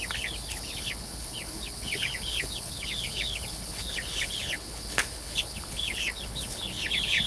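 A flock of two-month-old chickens peeping: many short, high, falling cheeps in quick succession, with a single sharp click about five seconds in.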